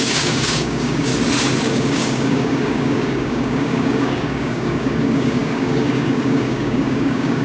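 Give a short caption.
A steady low mechanical hum runs throughout.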